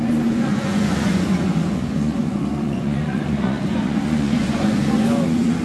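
Ducati V4 S motorcycle engine running on track, with a steady held pitch, played back through a TV's speaker from onboard lap footage. Indistinct voices in the room underneath.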